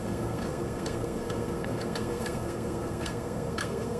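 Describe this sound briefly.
Light, irregular clicks of small metal cap screws and keys being handled and set into a fixture plate by hand, over a steady background hum.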